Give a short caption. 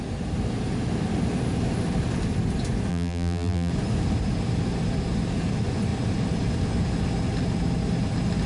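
Car cruising at a steady speed on a highway: steady engine hum and tyre road noise heard from inside the cabin.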